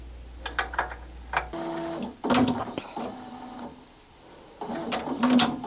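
Prusa XL 3D printer's stepper motors whining faintly through a few short moves, with light clicks between them, as the printer runs its tool-dock calibration parking test.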